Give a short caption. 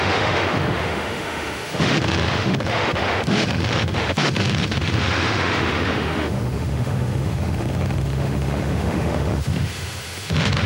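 Battle sounds on a 1944 newsreel soundtrack: explosions and heavy gunfire.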